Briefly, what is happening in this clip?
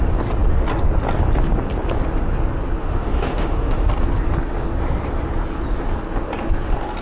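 Bicycles rolling on a paved road, with wind rumbling on the microphone and scattered short mechanical clicks from the drivetrain as the gears are shifted.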